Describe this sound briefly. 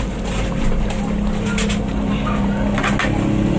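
Boiled rice tipped out of a plastic colander into a pot, with three short sharp knocks as the colander strikes the pot.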